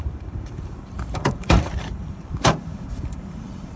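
Rear liftgate of a 2000 Toyota 4Runner being unlatched and raised, heard as three sharp clunks: a small one about one and a half seconds in, the loudest just after it, and another about a second later.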